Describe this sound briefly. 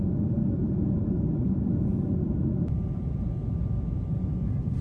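Steady low rumble of a Boeing 777-300ER cabin in flight, with a faint steady whine.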